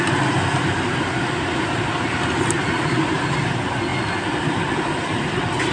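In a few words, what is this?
bus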